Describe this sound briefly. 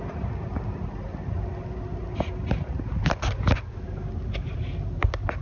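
Steady low hum inside a car cabin, broken by a handful of sharp clicks and knocks.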